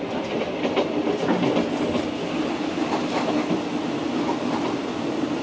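Sleeper train running, heard from inside the carriage: a steady rumble and hum with the wheels clicking and knocking over the rail joints.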